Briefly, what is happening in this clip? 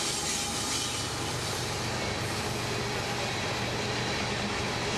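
BNSF diesel locomotive horn sounding as the train approaches.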